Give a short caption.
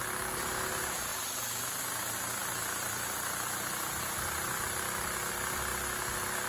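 Vacuum cleaner running, sucking air through a LEGO inline four-cylinder vacuum engine to drive it, with the clatter of the engine's plastic parts.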